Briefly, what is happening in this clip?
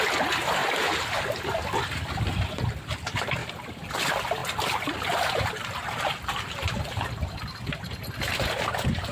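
Water trickling and splashing in uneven patches, with scattered clicks and knocks.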